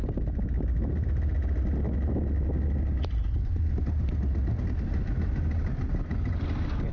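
Boat engine running steadily with a deep, loud rumble.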